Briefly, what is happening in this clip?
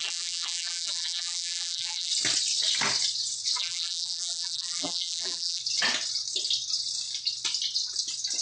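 Hot oil sizzling steadily in a wok over a gas burner.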